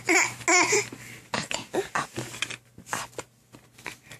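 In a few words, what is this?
baby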